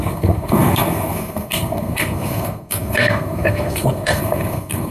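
Eating by hand: scattered small clicks and mouth smacks of chewing, with fingers working rice and mutton curry on a plate; one sharper click about three seconds in.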